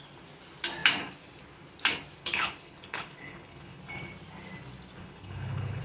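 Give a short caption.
Metal spoon stirring diced potatoes in a steel kadai, scraping and clinking against the pan several times.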